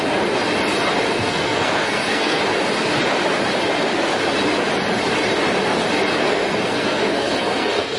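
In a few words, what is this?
freight train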